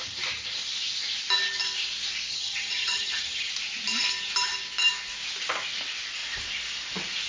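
Cutlets sizzling steadily in a frying pan. Between about one and five seconds in comes a run of ringing clinks from a masher knocking against a bowl.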